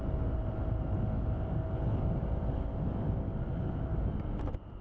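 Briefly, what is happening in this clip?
Motorcycle engine running at a steady cruise while riding, with heavy wind rush on the microphone.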